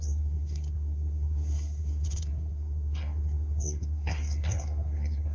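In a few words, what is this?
birds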